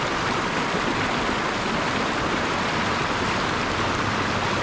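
Mountain stream rushing over and between boulders in a small cascade: a steady, unbroken rush of white water.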